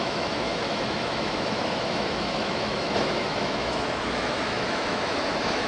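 Steady, even roar of industrial machinery running, from the sawdust carbonization furnace plant and its blower equipment.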